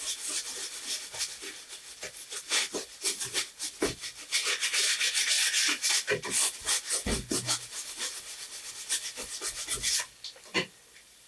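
Wide bristle brush scrubbing oil paint onto a canvas in quick, repeated rubbing strokes; the strokes stop about ten seconds in.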